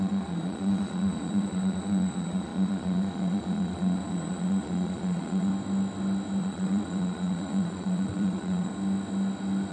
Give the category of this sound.
Soundscapes > Urban